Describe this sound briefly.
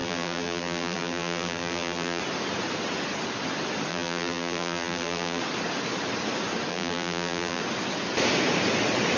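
Rushing muddy floodwater of a swollen river.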